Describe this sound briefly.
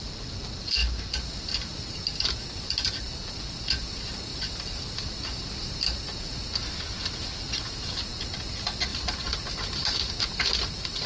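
Scattered, irregular small clicks and taps of metal parts being handled on an amplifier's output-stage heatsink fitted with metal-can power transistors, during replacement of the output transistors; a few taps are sharper, over a steady faint high hiss.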